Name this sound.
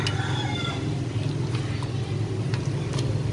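rooster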